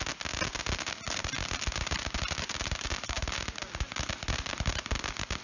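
Cutting Edge 'Picture Perfect' firework fountain spraying sparks, with a dense, rapid crackle of many small pops over a hiss.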